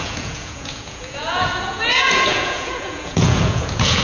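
A futsal ball struck hard once about three seconds in, a loud thud that rings around the sports hall, with a smaller knock at the end. Before it, a player shouts a call.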